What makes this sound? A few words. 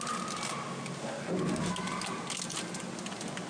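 remote control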